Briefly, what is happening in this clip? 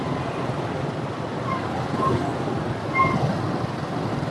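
Many motorbike engines idling and creeping along in a packed traffic jam, a steady hum.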